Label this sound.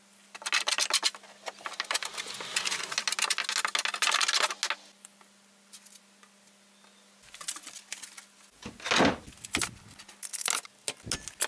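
bar clamp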